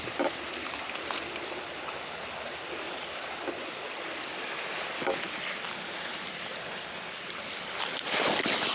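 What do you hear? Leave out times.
Steady rush of shallow creek water.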